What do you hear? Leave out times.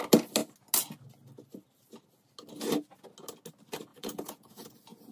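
Irregular light clicks, taps and short scrapes of small hard objects being handled, coming in bunches with short pauses between.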